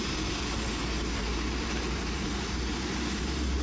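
Steady jet noise from a Lion Air Airbus A330-900neo on the ground, a continuous rush and hiss over a low rumble that grows a little stronger toward the end.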